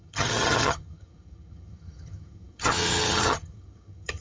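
993A electric desoldering gun's built-in vacuum pump buzzing in two short bursts, about half a second each and two and a half seconds apart, as the trigger is pressed to suck molten solder from the joints. A couple of faint clicks come near the end.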